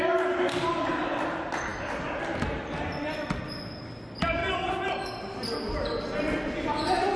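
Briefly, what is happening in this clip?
A basketball bouncing on a hardwood gym floor, with indistinct players' voices echoing in a large hall.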